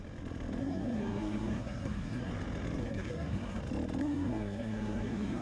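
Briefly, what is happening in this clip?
Enduro motorcycle engine heard close up from the rider's point of view, its pitch rising and falling again and again as the throttle is opened and closed.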